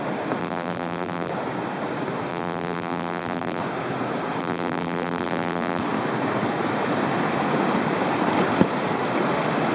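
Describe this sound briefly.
Rocky mountain stream rushing over small cascades and falls into pools, a steady loud rush of water.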